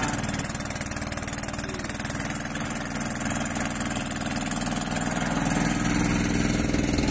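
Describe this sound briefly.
Small single-cylinder diesel boat engine running steadily, its note shifting a few times as its load changes.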